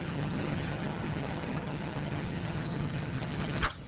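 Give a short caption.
Wind buffeting the microphone.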